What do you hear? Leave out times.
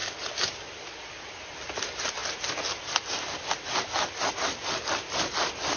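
Rustling and crackling of a palm leaf being worked and wrapped around a kithul palm's flower stalk, in several runs of quick crackles with short pauses between them.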